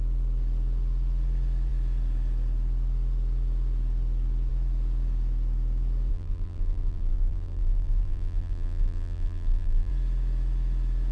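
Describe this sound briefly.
Competition car's engine idling steadily with a low, even hum, heard from inside the stripped, roll-caged cabin while the car stands still.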